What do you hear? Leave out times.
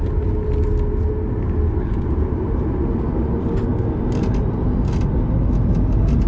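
Boeing 737 MAX 9's CFM LEAP-1B engines spooling up for the takeoff roll, heard from inside the cabin.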